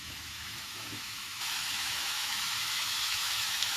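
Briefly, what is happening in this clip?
Marinated chicken pieces with onion and tomato sizzling steadily in hot oil in a non-stick pan.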